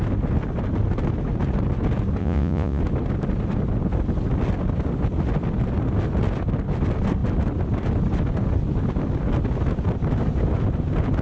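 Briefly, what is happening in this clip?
Rigid inflatable boat running at speed: a steady engine drone under heavy wind buffeting on the microphone and rushing water.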